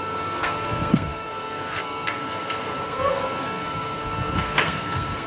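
Steady background hiss and hum with a constant high tone, faint distant voices and a few light clicks.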